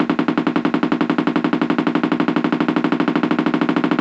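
Loudspeaker of a homemade vortex ring generator, driven by a sawtooth wave, popping out a rapid, even train of air puffs, each one firing a smoke ring.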